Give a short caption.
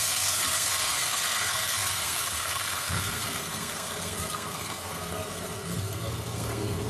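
Vegetables frying quietly in a hot kadai.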